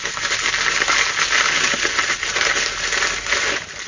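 Plastic bubble-wrap packet crinkling and rustling in the hands as it is opened and a small plastic bag is pulled out of it. The crackling dies down near the end.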